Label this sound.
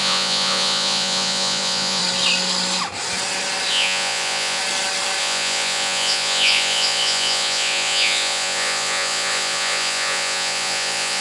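electric motor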